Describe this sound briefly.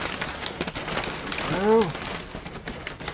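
Brown kraft packing paper crinkling and rustling in irregular bursts as it is pulled out of a cardboard box.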